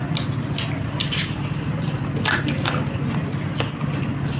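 A person chewing grilled barbecue chicken close to the microphone: irregular wet mouth clicks and smacks, over a steady low hum.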